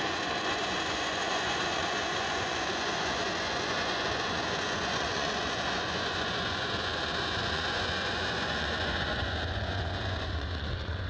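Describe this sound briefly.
Saab JAS 39 Gripen fighter's single jet engine at full power with afterburner for takeoff.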